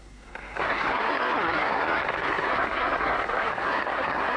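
A concert audience applauding: a sudden, dense clapping that starts about half a second in and carries on steadily.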